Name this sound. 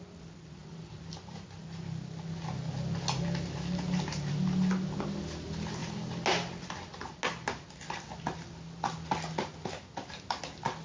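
slime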